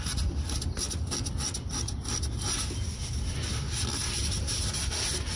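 A paper towel rubbing and scuffing against the inside of a plastic air filter housing as it is wiped clean, in quick repeated strokes that come thickest in the first half.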